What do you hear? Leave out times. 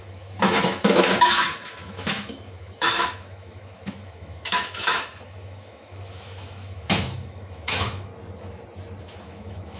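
Steel dishes, lids and utensils clattering and clinking as they are lifted out of a cluttered stainless-steel kitchen sink and set down, in irregular clusters of knocks.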